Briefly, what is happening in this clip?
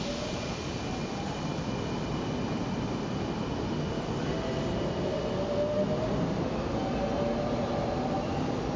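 Hanshin Railway electric train running at a station platform.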